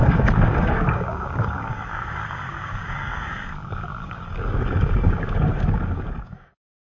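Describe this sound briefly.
Scuba diver breathing underwater through a regulator.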